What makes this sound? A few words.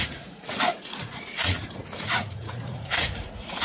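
knocking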